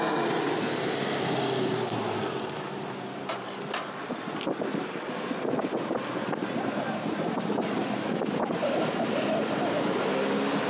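Street traffic with car engines running, a scatter of sharp clicks through the middle, and a car engine's steady note growing louder over the last few seconds as a 2006 Pontiac GTO with its 6.0-litre V8 comes up alongside.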